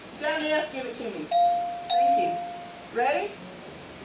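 A bell struck twice at the same pitch, about half a second apart, each strike ringing clearly and then fading, with brief bits of talk before and after.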